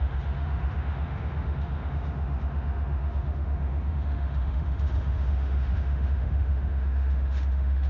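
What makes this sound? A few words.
diesel engine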